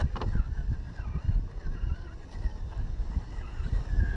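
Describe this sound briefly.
Electric motor and gearbox of a scale RC rock crawler whining as it crawls over rock, with occasional clicks and knocks from the chassis and tyres. Wind rumbles on the microphone throughout.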